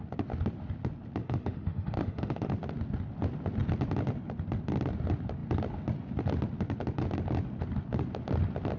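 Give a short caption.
Fireworks display: aerial shells exploding one after another in a dense, unbroken run of bangs that overlap.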